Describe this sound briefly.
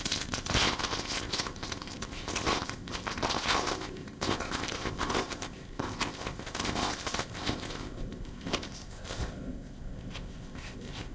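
A 2020 Topps Chrome baseball card pack's foil wrapper crinkling and tearing as it is ripped open by hand.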